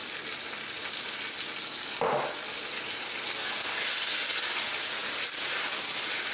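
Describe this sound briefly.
Chicken sizzling in hot oil in a cast-iron wok as chopped tomato is added and stirred in with a spatula.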